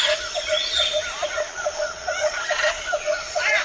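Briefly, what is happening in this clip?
A chorus of many birds chirping and calling over one another.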